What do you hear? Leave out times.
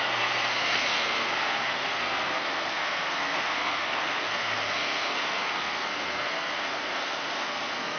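Heavy rain falling, a steady hiss of water.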